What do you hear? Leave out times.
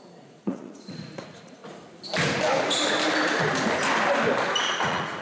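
Basketball game in a reverberant gym: the ball bounces on the court, sneakers squeak, and players and spectators call out.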